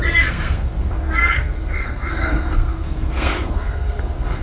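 A crow cawing four times in quick succession, each call short and arching in pitch, over a steady low rumble.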